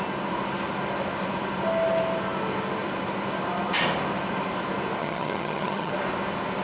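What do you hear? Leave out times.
Steady running noise of slurry-processing plant machinery, with a low hum.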